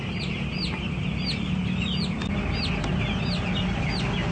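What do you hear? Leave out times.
A shed full of young broiler chicks peeping: a dense chorus of many overlapping short, high cheeps, each dropping quickly in pitch.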